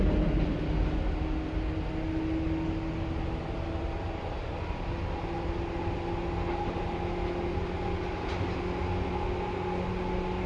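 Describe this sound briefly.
Seibu 2000 series electric commuter train running, heard from inside the car: a loud steady drone of traction motors and running gear.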